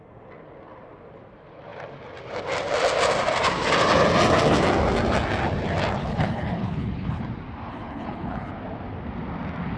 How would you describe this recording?
two Mirage fighter planes are coming and going above our heads at high speed making everything vibrate, tearing the air into these saturated sounds.